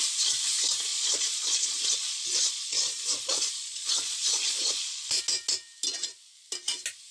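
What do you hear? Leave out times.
Spice paste frying in oil in a steel kadai, sizzling.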